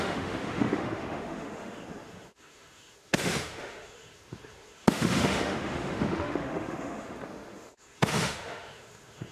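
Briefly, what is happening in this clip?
Shogun 44 Magnum reloadable canister shells fired one at a time from a mortar tube. Each shot is a sharp launch thump.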